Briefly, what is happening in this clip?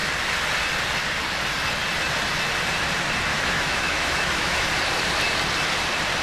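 Three-rail O-scale model freight train running past close by: a steady rumble and rattle of metal wheels on the track. A faint steady high tone runs underneath.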